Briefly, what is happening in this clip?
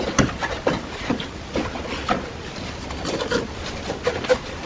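Irregular soft rustles and light knocks: hands pressing cement-soaked egg cartons into a metal ring mould and shifting a brick on a plastic tarp.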